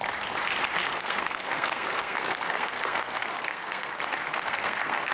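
Audience applauding loudly. The clapping breaks out abruptly and builds to full within about half a second, then holds steady.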